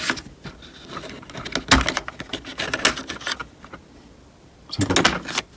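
Plastic and metal clicks and knocks from a car door latch and lock actuator assembly being handled and turned over on a workbench, in three short clattering bursts: near the start, from about one and a half seconds in, and about four and a half seconds in.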